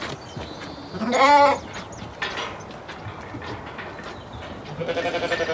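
Zwartbles sheep bleating: a faint bleat at the start, a loud one about a second in, then two quavering bleats near the end.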